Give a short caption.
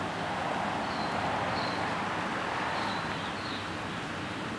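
Outdoor street ambience: a steady hiss of traffic.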